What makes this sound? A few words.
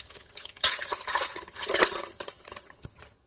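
card pack wrapper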